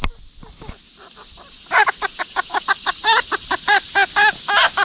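A chicken squawking in a rapid run of short, repeated calls starting about two seconds in, after a sharp click near the start. These are a pullet's distress squawks as a bullying young rooster goes after her.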